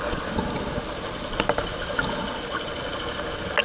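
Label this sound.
underwater ambience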